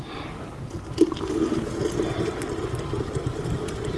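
Milk being ladled and poured in a metal pot, a steady liquid sound that starts with a clink about a second in, with faint ticks from a small wood fire.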